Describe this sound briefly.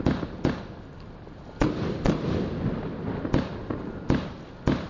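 Vivid Pyrotechnics Bloodshot 139-shot 30mm compound firework cake firing: a rapid run of tube launches and mid-air bursts.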